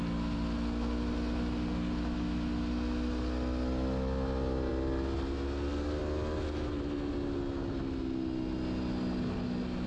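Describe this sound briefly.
Aprilia Tuono V4 1100 Factory's V4 engine heard from the rider's seat while riding, its pitch rising and falling as the rider accelerates, shifts and rolls off.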